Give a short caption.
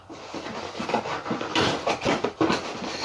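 Cardboard shipping box being opened by hand: flaps pulled open and packaging inside rustling and scraping in short bursts.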